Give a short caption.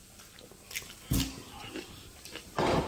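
Chewing, with a few sharp clinks of a metal fork against a ceramic plate.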